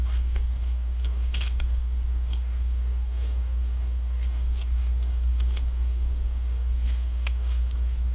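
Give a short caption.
Cledor vanilla almond ice cream cone being bitten and chewed close to the microphone: scattered short crisp crunches of the wafer cone, loud on the mic. A steady low hum runs underneath.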